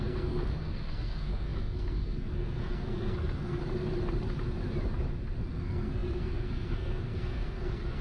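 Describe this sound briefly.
Continuous wind buffeting and road rumble from a camera carried on a moving bicycle, with a steady hum throughout and scattered small rattles and clicks.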